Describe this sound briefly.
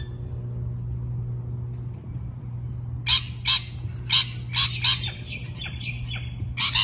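Rainbow lorikeets screeching in repeated bursts of harsh, shrill calls.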